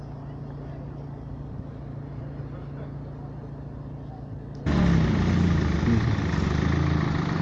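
Street sound in the cold outdoors. A low steady hum runs for about five seconds, then the sound jumps suddenly to a louder noise with a car engine running nearby.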